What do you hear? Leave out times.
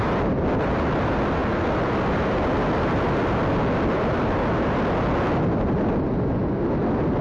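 Wind buffeting the built-in microphone of an EKEN H9R action camera on a moving scooter: a constant, very loud rumbling roar near clipping that buries every other sound.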